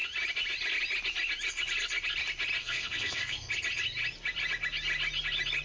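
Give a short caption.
Bird calls played as a trapping lure.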